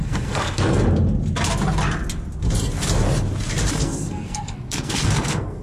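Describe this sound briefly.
Trash being rummaged through inside a metal dumpster: cardboard, paper and plastic rustling and clattering, with a few heavier thumps and knocks.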